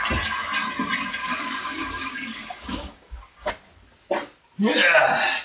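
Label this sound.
tap water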